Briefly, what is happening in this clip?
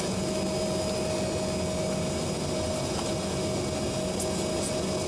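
Embraer ERJ-145's Rolls-Royce AE3007 turbofan engines at taxi power, heard inside the cabin: a steady rumble with a steady whine over it.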